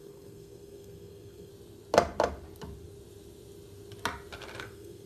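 Chopped onions sizzling in hot oil in a non-stick pot, with a few knocks against the pot, the loudest about two seconds in.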